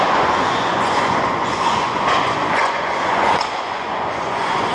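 Hockey skate blades gliding and carving on rink ice: a steady scraping hiss with several sharper scrapes as the skater strides.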